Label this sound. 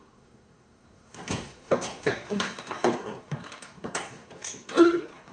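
breathing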